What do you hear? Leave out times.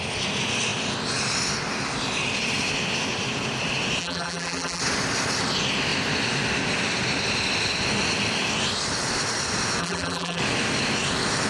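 Eurocopter EC135 rescue helicopter running on the ground ahead of take-off.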